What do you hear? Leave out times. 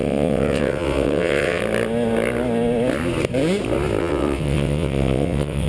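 Dirt bike engine running hard, revving up and down with its pitch rising and falling again and again.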